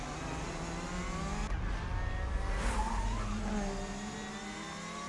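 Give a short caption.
Peugeot 308 TCR race car's turbocharged 1.6-litre four-cylinder engine revving hard on track. The pitch climbs through each gear and drops at every shift, over several passes joined by abrupt cuts.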